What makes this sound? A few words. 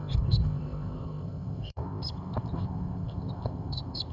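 chicken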